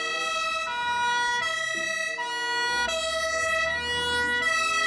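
German fire engine's two-tone siren sounding, alternating steadily between a high and a low tone.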